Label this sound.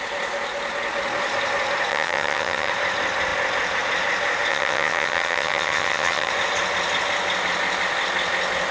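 truck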